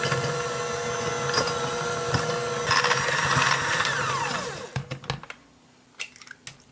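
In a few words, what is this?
electric mixer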